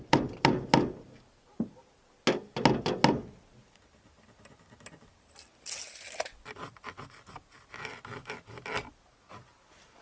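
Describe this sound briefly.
Hand woodworking on boards: several bouts of quick, rhythmic back-and-forth strokes on wood.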